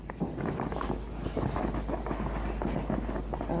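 Hands handling a military gas mask carrying bag, working its flap and strap: a string of irregular light knocks, taps and rustles, over a low steady hum.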